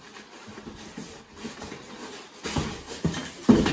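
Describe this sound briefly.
Plastic packaging rustling and crinkling as parts are pulled from a cardboard shipping box, with a few dull knocks of things being handled.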